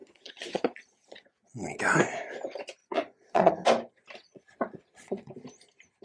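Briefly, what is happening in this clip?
Potting compost being scooped with a plastic cup and poured into a glass terrarium, heard as several bursts of rustling and pattering with a few knocks, separated by quiet gaps.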